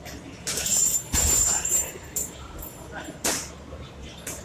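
Punches landing on a hanging heavy bag in an irregular run, each hit with a dull thud and a sharp hissing exhale from the boxer; the loudest flurry comes in the first two seconds, with a single sharp smack about three and a half seconds in.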